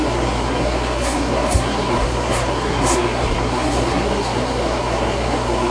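Hands kneading potato gnocchi dough on a floured wooden counter: a few soft thumps and short brushing sounds as the dough is pushed down and folded, over a steady background hum.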